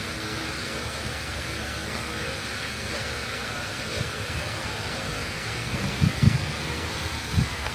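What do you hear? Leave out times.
Steady low background hum and hiss, like a room fan or air conditioner.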